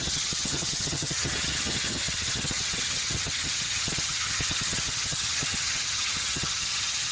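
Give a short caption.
Chopped onions sizzling in oil in a stainless-steel pot, stirred with a slotted spoon.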